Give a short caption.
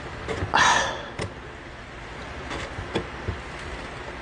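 Chopsticks stirring and tossing sauced cold noodles in a large instant-noodle tub, with light clicks of the chopsticks against the tub.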